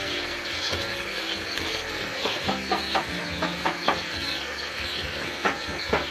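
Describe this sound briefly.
Chickens clucking, with rapid high peeping, over a steady hiss.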